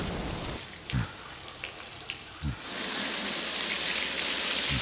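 Water spraying from fountain jets: a steady hiss that swells up about halfway through, after a quieter stretch. Deep thuds sound about a second in, again just before the hiss begins, and once more near the end.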